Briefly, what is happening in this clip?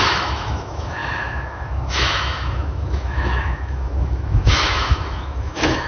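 A person inflating a vinyl inflatable pool by mouth.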